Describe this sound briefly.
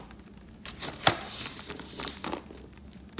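Plastic slow-cooker liner crinkling while handfuls of chopped onion, celery and carrot are dropped into the crock pot, making irregular soft clatters and rustles. A faint steady hum sits underneath.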